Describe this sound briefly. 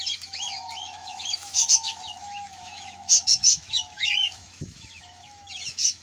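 Chickens in an aviary: feathers rustle and flap a few times as they preen, and a low, wavering chicken murmur carries on for long stretches. Short, quick rising chirps from small cage birds come throughout.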